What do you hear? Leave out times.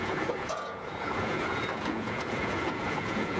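Hot oil sizzling steadily in a large iron kadhai as a snack deep-fries.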